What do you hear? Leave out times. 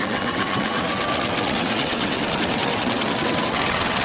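Bell Boeing V-22 Osprey tiltrotor running on the ground, its two Rolls-Royce AE 1107C turboshaft engines and proprotors turning: a loud, steady turbine whine over rotor noise.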